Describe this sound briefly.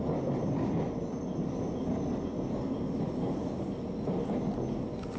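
JR Hokkaido H100 electric-diesel railcar running, heard inside the cabin over the powered bogie: a steady drone from the diesel engine and traction motors, with the rumble of wheels on rail.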